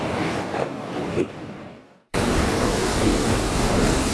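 Ocean surf breaking over rocks, with wind buffeting the microphone. About two seconds in, a quieter stretch with a couple of faint knocks cuts off abruptly into loud, steady surf and wind noise.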